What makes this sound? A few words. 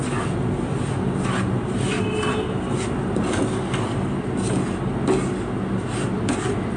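spatula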